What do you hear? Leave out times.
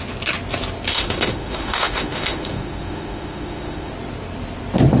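Paper stickers being handled and pressed down onto a planner page by hand.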